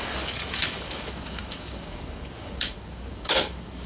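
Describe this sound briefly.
A few light metallic clicks and taps from bearing parts and a pressing adapter being handled at a hydraulic shop press.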